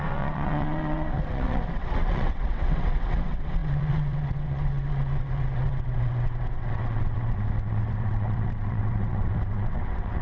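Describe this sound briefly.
Nissan 370Z's 3.7-litre V6 with a modified exhaust (resonated test pipes, 3-inch Y-pipe, rear resonator deleted), heard from inside the cabin while driving.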